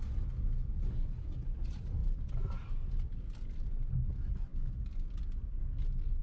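A car's engine and tyres on a rough, broken road, heard from inside the cabin: a steady low rumble with frequent knocks and rattles as the car jolts over the bumps.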